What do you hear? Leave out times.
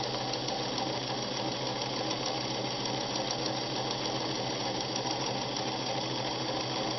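Vintage Japanese-built White 764 sewing machine running steadily at speed, stitching a wide zigzag in free-motion mode with the feed dogs dropped and the fabric guided by hand.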